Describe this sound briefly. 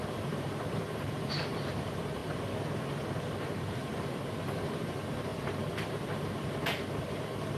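Indesit IDC8T3 condenser tumble dryer running mid-cycle: a steady hum from the turning drum and fan.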